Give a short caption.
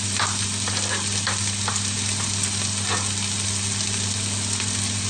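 Chopped red onion, garlic and ginger sautéing in hot oil in a nonstick frying pan: a steady sizzle broken by scattered sharp crackles.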